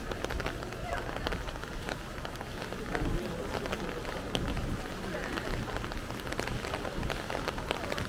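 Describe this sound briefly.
Steady spring rain falling on a wet street, with many small drops ticking close by, and footsteps on the wet pavement.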